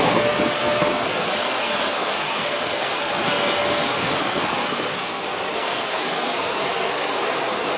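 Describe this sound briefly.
Jet airliner engines running as a plane moves on or near the runway.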